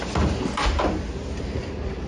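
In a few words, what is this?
door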